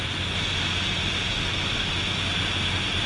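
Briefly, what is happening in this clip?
Cabin noise of a de Havilland DHC-3 Otter turboprop in flight: the steady drone of its turbine engine and propeller.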